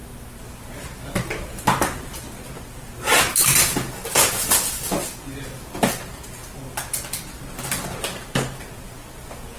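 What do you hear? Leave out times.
Trading-card packs and their wrappers being handled and torn open, with a cardboard card box being opened.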